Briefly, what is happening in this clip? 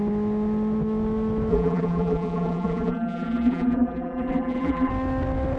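Motorcycle engine running hard at highway speed.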